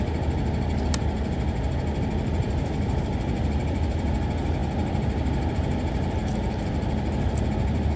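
Steady low rumble of a truck engine running. A single short click sounds about a second in.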